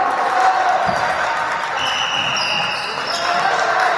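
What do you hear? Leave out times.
Live basketball in a large echoing gym: a ball bouncing on the hardwood, short high squeaks, and the voices of players and spectators.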